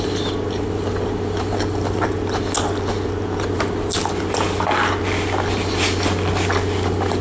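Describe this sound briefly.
Biting into and chewing a McDonald's Big Mac.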